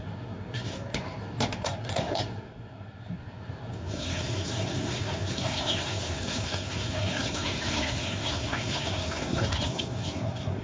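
Kitchen tap running into the sink, a steady splashing hiss that starts about four seconds in and stops near the end. Before it come a few sharp knocks, about one to two seconds in.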